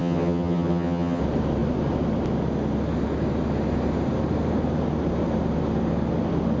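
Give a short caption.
Rotax 912 UL flat-four engine and propeller of a Dallach D4B Fascination ultralight running steadily in fast cruise, with wind rushing past, heard from inside the cockpit.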